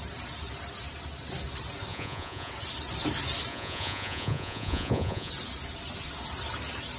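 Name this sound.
shower spray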